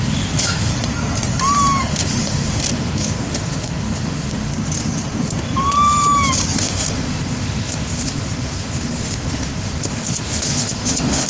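Two short animal calls, each note rising then falling, about four seconds apart, over outdoor ambience with scattered clicks that come thicker near the end.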